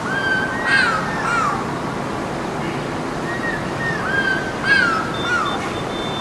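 Stork-billed kingfisher calling: two bouts of loud, falling whistled notes, each with one harsh screech, about half a second in and again about three and a half seconds in.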